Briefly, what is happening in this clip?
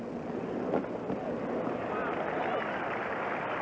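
Tennis rally heard on a TV broadcast.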